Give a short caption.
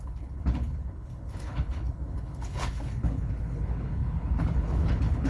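Light clicks and rustles from hands handling a paper seed packet and plastic seed trays while sowing, over a steady low rumble.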